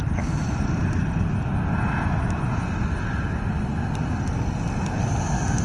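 The eight turbofan engines of a Boeing B-52H Stratofortress at takeoff power as the bomber climbs away, a steady low rumble.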